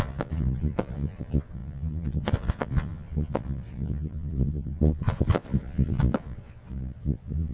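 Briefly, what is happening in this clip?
Daylight aerial fireworks shells bursting in a rapid run of bangs over a low rumble.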